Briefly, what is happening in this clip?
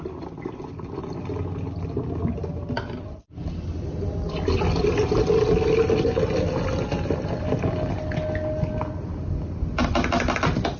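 Carbonated orange soda pouring from plastic bottles into a glass jug, a steady hiss of liquid.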